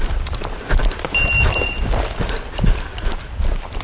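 Footsteps crunching through dry leaf litter and undergrowth, with branches and brush rustling against the walker, in uneven heavy steps; the loudest thuds come about a second in and near three seconds. A brief high steady beep sounds about one and a half seconds in.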